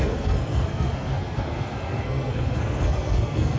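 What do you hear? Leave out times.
Freight train wagons loaded with logs rolling past at close range: a steady rumble of steel wheels on the rails with scattered light clicks as the wheelsets go by.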